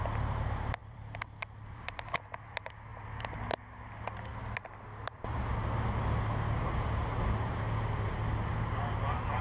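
A motorcycle engine idles steadily under street traffic. Partway through, the sound drops to a quieter stretch of several sharp clicks and knocks as a GoPro camera is handled and switched back on, and then the idling returns.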